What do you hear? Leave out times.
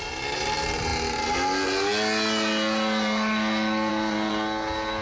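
A radio-controlled model plane's DLE-55 single-cylinder two-stroke gasoline engine in flight.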